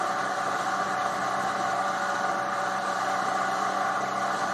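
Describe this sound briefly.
Triumph Tiger 800 XRt's three-cylinder engine running steadily at cruising speed, with an even, unchanging pitch.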